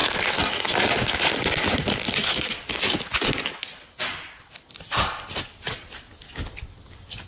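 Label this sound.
slime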